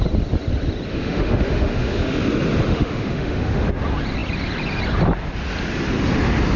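Ocean surf breaking and washing up the beach, with wind buffeting the microphone in gusts.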